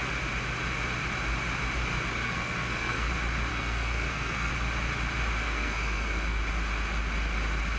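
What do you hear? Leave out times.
Alpi Pioneer 200 light aircraft's engine and propeller running steadily in flight, with airflow rushing past the wing-mounted camera.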